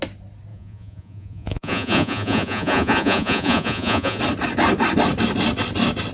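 Jeweller's piercing saw cutting a small block held on a wooden bench pin, in fast, even rasping strokes about five or six a second, starting about one and a half seconds in after a faint stretch with a single light click.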